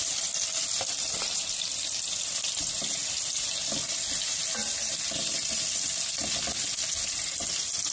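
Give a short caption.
Chicken pieces frying in hot oil in a pan, a steady sizzle; the chicken is nearly done.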